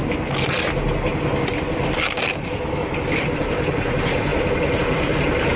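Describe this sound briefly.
Bricklaying at work: a steel trowel scraping and spreading mortar and bricks being set down with sharp clicks and taps, over a steady mechanical drone.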